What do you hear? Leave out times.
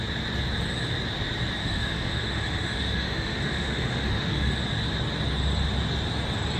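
Night-time ambience: a steady high-pitched drone of nocturnal insects over a low rumble of distant traffic.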